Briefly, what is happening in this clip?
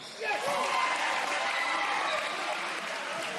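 Basketball being dribbled and bounced on a gym floor during live play, with shouting voices from players and spectators echoing in a large gymnasium.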